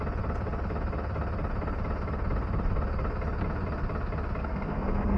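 Fishing boat's engine running steadily under way, a continuous low drone with no breaks.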